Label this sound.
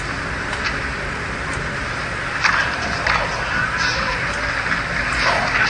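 crowd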